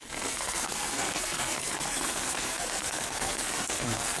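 Heavy rain falling, a steady dense hiss of drops that cuts in suddenly just after the start.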